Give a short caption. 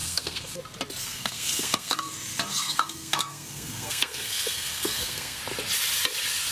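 Chicken stir-frying in a hot wok: a steady loud sizzle with a metal spatula scraping and knocking against the wok.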